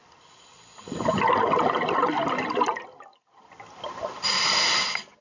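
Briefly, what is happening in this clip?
Scuba diver breathing through a regulator underwater.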